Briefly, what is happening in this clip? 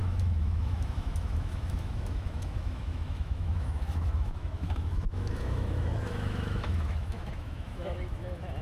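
Auto-rickshaw (tuk-tuk) running through traffic, heard from inside its open passenger cabin: a steady, heavy low rumble of its small engine and the road, with wind on the microphone.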